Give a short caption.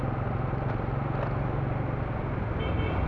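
City street traffic: motorbikes and cars running past in a steady mix, with a low engine hum underneath.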